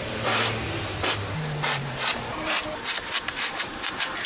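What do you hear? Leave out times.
Facial tissues pulled one after another from a Nepia tissue box, each pull a short crisp papery snap. A few separate snaps come first.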